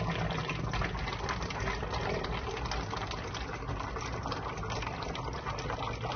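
Water draining in a swirling vortex from an upturned 2-liter plastic soda bottle through a duct-taped washer joint into a second bottle below: a steady rush of pouring water, flecked with many small gurgles as air passes up through the neck.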